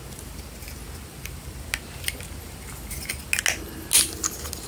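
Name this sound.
lipstick tube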